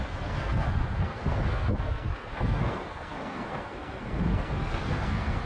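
Wind buffeting the microphone: an uneven rushing noise with gusty low rumbles that ease off for a moment in the middle.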